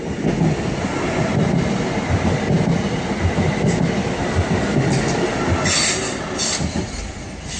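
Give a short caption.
A passenger train passes close by at a level crossing.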